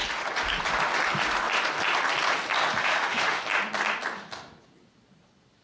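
Audience applauding, dying away about four and a half seconds in.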